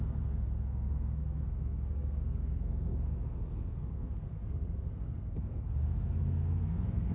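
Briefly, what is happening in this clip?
A C3 Chevrolet Corvette's V8 engine running as the car is driven, a steady low rumble.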